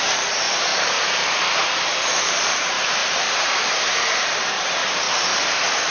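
Several electric RC buggies racing on a dirt track: a steady, dense high-pitched whine of their motors and drivetrains mixed with the hiss of tyres on dirt.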